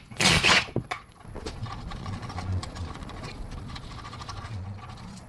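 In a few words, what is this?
cordless wrench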